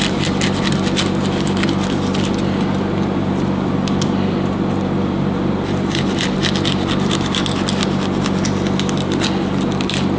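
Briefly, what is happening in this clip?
Knife cutting and scraping into the flesh of a halved pineapple to hollow it out, in irregular runs of short scratchy, crackly cuts.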